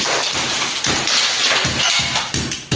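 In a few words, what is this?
hammer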